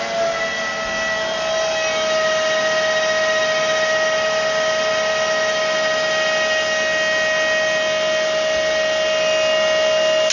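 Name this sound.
test rig motor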